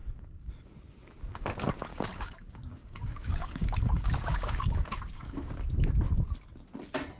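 A lake trout splashing in an ice-fishing hole as it is hauled out, with irregular sloshing and water running off the fish back into the hole.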